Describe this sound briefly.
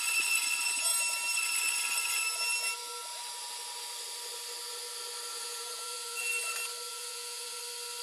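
Dremel rotary tool with an engraving bit, running on a homemade CNC machine and milling grooves into particleboard: a steady high motor whine with cutting noise, louder in stretches.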